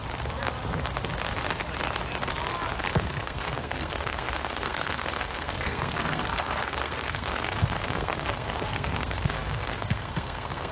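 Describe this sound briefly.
Steady rain falling, with many small drops ticking close by against an even hiss.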